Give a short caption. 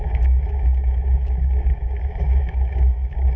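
Fat bike riding over packed snow, heard through a handlebar-mounted action camera: a loud, steady, low rumble of tyre and wind noise with scattered faint clicks.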